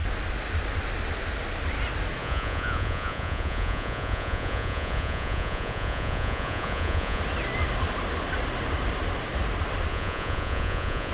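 Sea surf washing onto a sandy beach, a steady rushing noise, with wind buffeting the microphone as a continuous low rumble.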